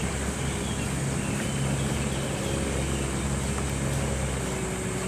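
Steady background ambience: a constant low hum under an even, high-pitched hiss, with no distinct event standing out.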